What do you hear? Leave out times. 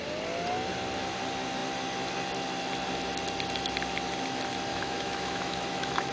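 Nespresso VirtuoLine brewer running a brew cycle.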